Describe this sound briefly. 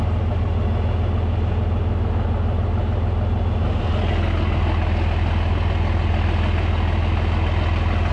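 Diesel tractor engine running steadily under load while towing a field cultivator, with strong low engine tones.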